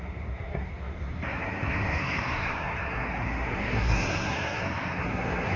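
Steady rush of wind and highway traffic noise, stepping up louder about one and a half seconds in and swelling briefly around four seconds in.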